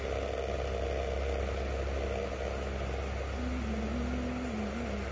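Steady low mechanical rumble and hum, with a faint wavering tone for a moment a little past halfway.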